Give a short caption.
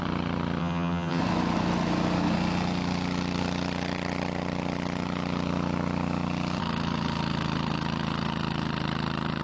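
Honda iGXV800 V-twin petrol engine of a Stella URS100 remote-controlled tracked rotary mower running steadily under load as it cuts through bracken and long grass. The engine note shifts abruptly a few times.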